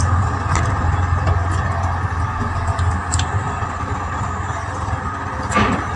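Steady low background hum with a faint hiss, broken by a sharp click about half a second in and another near the end, with a few fainter ticks between.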